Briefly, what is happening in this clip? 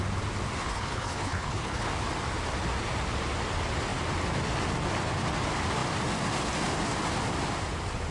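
Ocean waves breaking and washing in over a steady low surf rumble.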